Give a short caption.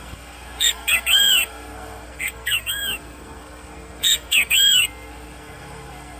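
Great kiskadee (bem-te-vi) calling its loud three-note "bem-te-vi" phrase, each note an arched rise and fall.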